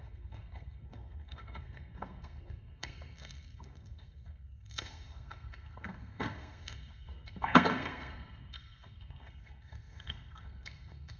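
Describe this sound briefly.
Person eating up close: chewing and biting, with scattered sharp clicks and knocks.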